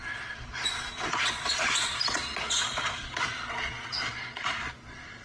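Basketball being dribbled on a hardwood gym floor, a run of sharp bounces, with short high sneaker squeaks in between.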